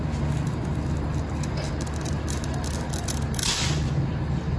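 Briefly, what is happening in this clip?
Scissors snipping through a Monstera stem: faint small clicks.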